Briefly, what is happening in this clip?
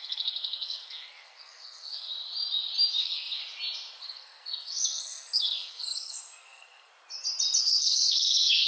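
Songbirds singing, a mix of chirps and short whistled phrases.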